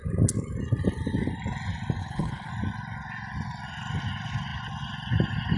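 Tractor engine running as it puddles a flooded paddy field, heard as an uneven low rumble with a steady hum above it.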